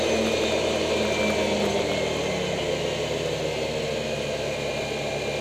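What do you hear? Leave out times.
Off-road vehicle's engine running while driving a gravel road.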